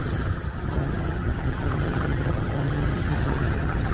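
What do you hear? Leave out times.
Downtown city street traffic: cars passing in a steady low rumble.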